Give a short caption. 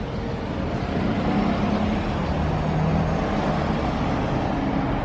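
Motor vehicle noise.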